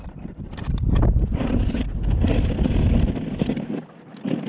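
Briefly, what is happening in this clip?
Steel blade of a wheeled push snow plough scraping and grinding over frozen, hard-packed snow on pavement, its two knobby tyres rolling, in uneven surges as it is shoved forward. Mixed in is the pusher's heavy, gasping breathing through a face mask from the exertion.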